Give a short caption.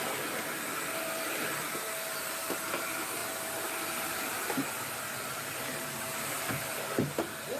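Small Cosy 2-in-1 corded stick vacuum cleaner running steadily with a constant whine as it is pushed over a wooden floor.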